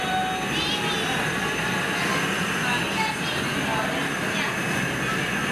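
Steady, even roar of the gas burners in a glassblowing hot shop, with voices talking faintly underneath.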